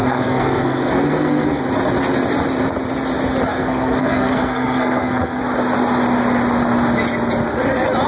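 Inside a moving Crown Supercoach Series II bus: a steady engine hum under road and wind noise. The hum drops away about three-quarters of the way through.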